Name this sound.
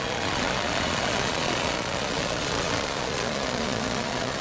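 tractor engine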